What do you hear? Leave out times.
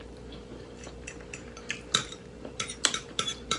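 Soft chewing.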